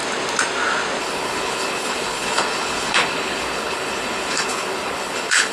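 AA batteries being pressed into a smart door lock's battery holders: five short sharp clicks spread out, the loudest near the end.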